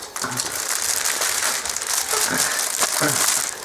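Clear plastic bag around a T-shirt crinkling steadily as it is handled, for about three and a half seconds.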